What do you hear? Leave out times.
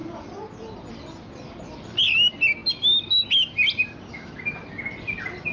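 Oriental magpie-robin singing.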